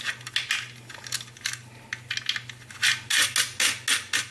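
Light metallic clicks and clinks of a metal wire grommet being fitted and screwed into the electrical bay on a Badger garbage disposal's metal base plate. The clicks are scattered at first, with a quicker run of louder ones about three seconds in.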